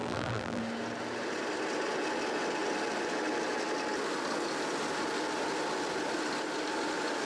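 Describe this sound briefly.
Diesel engines of large farm tractors and a wheel loader running under load while spreading and compacting chopped maize on a silage clamp.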